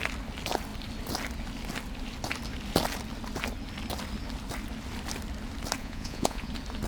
near water canal
rhythm of steps
Kyōto-shi, Kyōto-fu, Japan